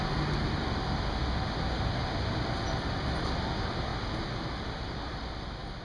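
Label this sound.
market ambience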